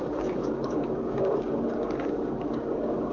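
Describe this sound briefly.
Close eating sounds: chewing and biting into a burger.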